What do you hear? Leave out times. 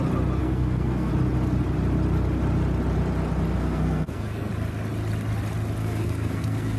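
Motor of a small aluminium boat running steadily under way, with water rushing along the hull.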